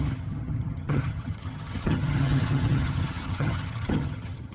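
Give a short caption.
Aerial fireworks bursting: a long series of sharp bangs at irregular intervals, several trailing into a low rumble.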